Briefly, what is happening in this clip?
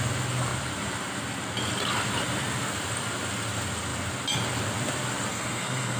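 Maida namkeen pieces deep-frying in hot oil in a steel kadhai: a steady sizzle, with a few sharp clicks scattered through it.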